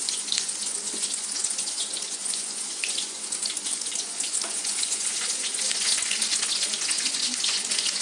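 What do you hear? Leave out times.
Sliced onions sizzling and bubbling in hot oil in a wok.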